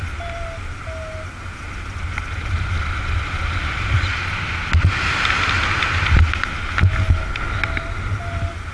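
Paragliding variometer beeping in short, even tones about every two-thirds of a second, the signal that the glider is climbing in lift. The beeps pause for several seconds in the middle and resume about seven seconds in. Airflow rumbles on the microphone throughout, with a few loud knocks around five to seven seconds in.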